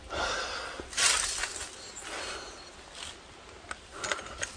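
A hiker's heavy breaths and scuffing steps on the mountain descent, with a few light clicks near the end, over a steady low wind rumble on the microphone.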